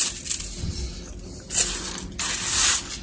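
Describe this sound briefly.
Fish being pressed and turned in a dry breadcrumb coating on a paper plate: scratchy rustling of crumbs and fingers against the plate, in short irregular bursts.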